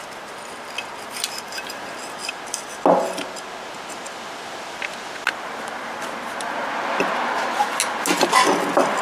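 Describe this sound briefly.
Metal clinks and clanks of rusty vise-grip locking pliers and their parts being handled.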